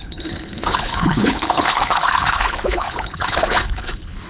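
A hooked bass splashing and thrashing at the water's surface as it is reeled in to the bank on a spinning reel, a jumble of short splashes and slaps.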